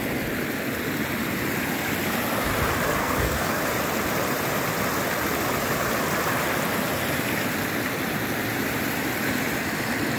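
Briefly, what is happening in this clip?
Mountain stream rushing over rocks, growing steadily louder as it is approached.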